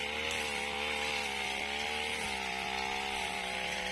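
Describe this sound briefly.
Petrol brush cutter running under load as it cuts dry grass and undergrowth, its engine speed rising and falling over and over as the blade is swung through the growth.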